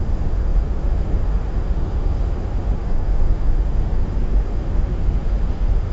Kidricevo, Slovenia - disused factory resonance 2
another vantage point from further down the same passageway. from there the side wall of the factory had already been removed, hence more sounds from outside reached the microphones.